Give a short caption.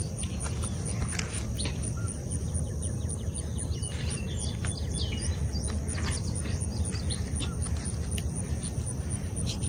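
Outdoor evening ambience at a pond: birds give short, scattered chirping calls over a steady high insect trill, with a faint steady low rumble underneath.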